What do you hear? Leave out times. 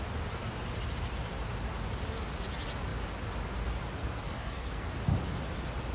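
Woodland ambience.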